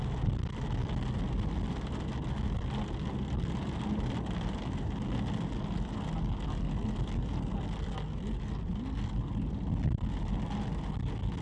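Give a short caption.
Steady engine and tyre noise inside a moving car's cabin, driving on a rain-wet road: an even low drone.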